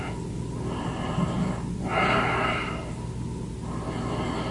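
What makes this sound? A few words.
breathing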